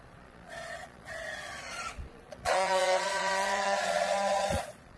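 Battery-powered handheld plastic-strapping tool working on a yellow strap around a bale: two short whirring motor pulses as it tensions the strap, then a louder steady buzz of about two seconds as it friction-welds the strap seal, stopping abruptly with a click.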